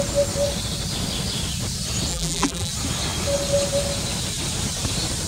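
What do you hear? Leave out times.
Eurasian hoopoe singing.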